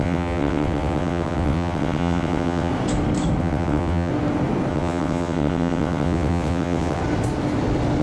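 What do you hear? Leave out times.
Steady machinery hum of the cruise ship Mein Schiff 3, its engines and ventilation running evenly with a constant low tone.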